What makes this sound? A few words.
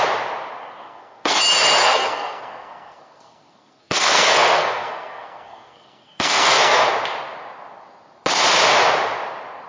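pistol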